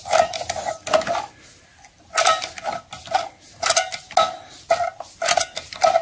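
Triumph clutch spring nuts being turned with a slotted flat-bar service tool: sharp metallic clicks, about two a second, each with a brief ring. There is a short pause a little past a second in.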